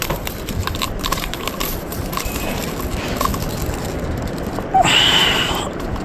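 Hands handling a walleye in a mesh landing net: faint rustling and scattered small clicks, with a hissing rush lasting about a second about five seconds in.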